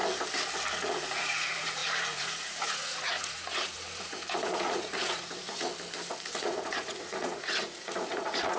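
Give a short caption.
Ground coconut masala paste sizzling as it fries with shallots and green chillies in a pot, while a spoon stirs and scrapes through it in irregular strokes.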